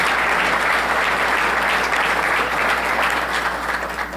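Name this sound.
applause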